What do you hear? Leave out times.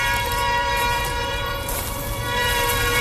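Air horn of the approaching Kansas City Southern 'Southern Belle' F-unit locomotives, sounding long, nearly unbroken blasts for the grade crossing, over a low rumble. It grows steadily louder as the train nears.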